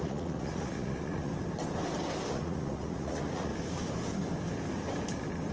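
Steady room hum with a few faint computer-keyboard clicks, and a short rustling rush about one and a half to two and a half seconds in.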